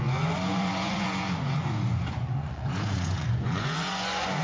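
Lifted mega truck's engine revving hard and dropping back again and again, its pitch rising and falling about four or five times as it takes the dirt jumps.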